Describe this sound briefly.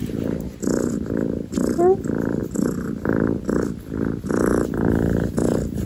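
Young ginger-and-white kitten purring steadily while being stroked on a lap.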